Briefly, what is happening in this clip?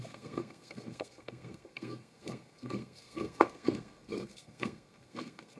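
A metal drill chuck being screwed by hand onto a corded drill's spindle.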